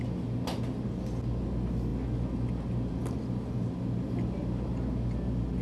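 Steady low machine hum in a small room, with two short faint clicks, one about half a second in and one near the middle.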